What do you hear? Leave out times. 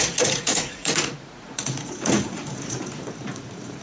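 A plastic ball running down a K'NEX ball-machine track.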